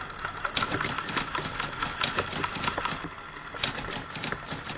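Airsoft guns firing rapid full-auto bursts: several trains of sharp clicks, the first about a second in and more after two and four seconds, over a steady hum.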